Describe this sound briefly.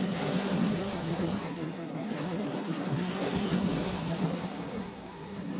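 Small waves breaking and washing up a pebble beach, the surf swelling and easing.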